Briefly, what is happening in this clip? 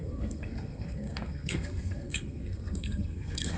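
A person eating rice and tomato stew with meat, close-miked.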